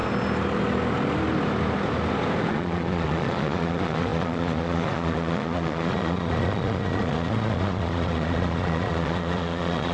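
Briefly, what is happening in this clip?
Diesel engines of heavy-haul super-load rigs running as they pull slowly along a street: Caterpillar diesels in the Peterbilt tractor and in the trailer's powered booster unit. The engine pitch shifts up and down as they work under load.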